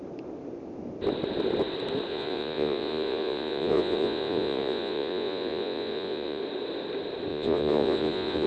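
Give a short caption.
Hurricane wind and heavy rain battering a trail camera: a loud, steady roar with many small ticks of raindrops, over a thin steady high whine.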